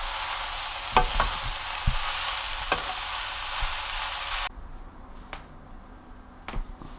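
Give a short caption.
Seasoned rehydrated dried eggplant sizzling in a frying pan as a spatula turns it, with a few sharp knocks of the spatula against the pan.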